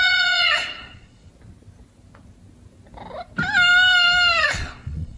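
F2 Savannah cat meowing twice: two long, drawn-out meows about three seconds apart, each falling in pitch at the end. The cat is calling for its chicken.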